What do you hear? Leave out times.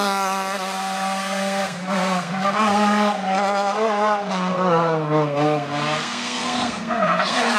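Rally car engines revving hard on a stage.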